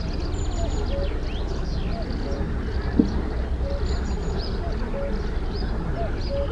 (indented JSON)
{
  "title": "Groß Neuendorf, Oder - Ufer / river bank",
  "date": "2010-05-23 12:40:00",
  "description": "am Ufer / river bank, insects, frogs, birds, people talking, ambient",
  "latitude": "52.70",
  "longitude": "14.41",
  "altitude": "9",
  "timezone": "Europe/Berlin"
}